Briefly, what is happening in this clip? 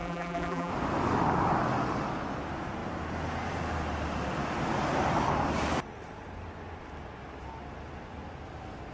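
Road traffic: a city bus and cars driving past.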